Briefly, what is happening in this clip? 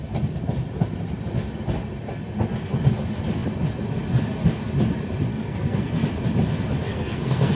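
Tamil Nadu Express passenger train running along the track, its wheels clattering over the rail joints over a steady rumble.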